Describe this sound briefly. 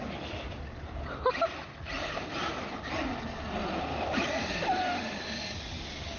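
Large RC monster truck driving on asphalt: its motor whines, rising and falling in pitch with the throttle, over tyre noise.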